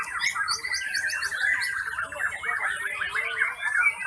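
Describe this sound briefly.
Many caged songbirds singing at once: a dense, continuous chorus of rapid chirps, whistles and trills.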